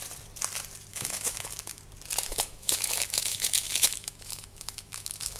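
Small clear plastic bags of diamond-painting drills crinkling and rustling as hands sort through a pile of them, in an irregular run of crackles.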